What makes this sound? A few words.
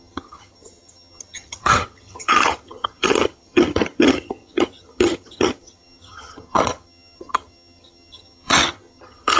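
chalk crunching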